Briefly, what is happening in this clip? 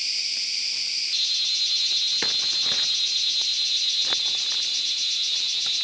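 Loud, steady chorus of forest insects, a high hiss that holds without a break.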